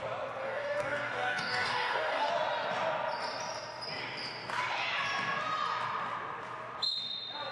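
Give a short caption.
Basketball game in a large gym: a ball bouncing on the hardwood floor amid voices calling out.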